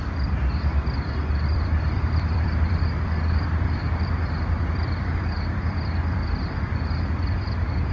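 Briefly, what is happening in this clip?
Insects chirping in an even, fast-pulsing high trill over a low, steady rumble from far off.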